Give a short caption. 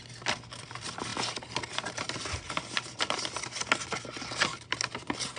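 A sheet of white paper being folded and creased by hand into an origami model: irregular rustling and crinkling with sharper crackles.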